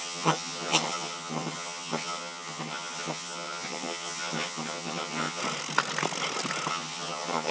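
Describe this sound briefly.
Mountain bike rolling slowly over gravel and loose rock: tyres crunching, with many short clicks and knocks from stones and the rattling bike.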